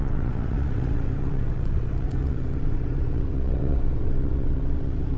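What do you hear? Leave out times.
Kia Rondo's exhaust, recorded close to the tailpipe while driving, with a steady drone under road noise. The pitch rises and levels off several times as the car accelerates.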